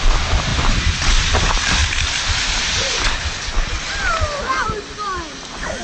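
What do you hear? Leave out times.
Wind rushing and buffeting against the microphone, with faint voices of people talking in the background.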